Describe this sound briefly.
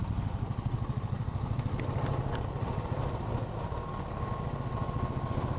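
Royal Enfield Bullet's single-cylinder engine running steadily at low road speed, heard from the saddle.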